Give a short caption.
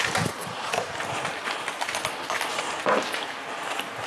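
Irregular light clicks, taps and rustles of someone moving around a car and handling a drying towel and a spray bottle, with footsteps on a plastic floor sheet.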